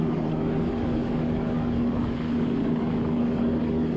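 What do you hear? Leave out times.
Helicopter hovering close overhead: steady rotor and engine noise with a constant low hum.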